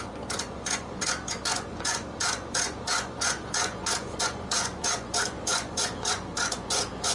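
Ratcheting tap wrench clicking steadily, about three clicks a second, as a tap is backed out of a freshly cut helicoil thread in the aluminium of a Honda GCV160 engine.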